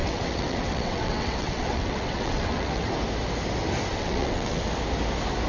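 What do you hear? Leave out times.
Jar filling line and its chain conveyor running: a steady mechanical rumble and hum, with a few faint light clicks.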